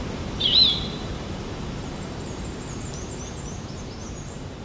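Outdoor ambience with birds: one short, loud whistled bird call about a second in, then a run of faint, quick, high chirps, over a low steady background noise.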